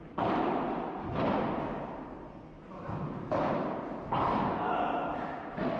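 Padel rally: the ball struck by rackets and bouncing off the court and glass walls, five sharp hits at uneven gaps. Each hit rings on in the long echo of a large hall.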